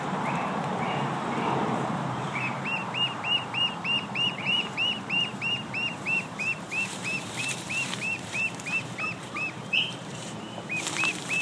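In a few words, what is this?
duckling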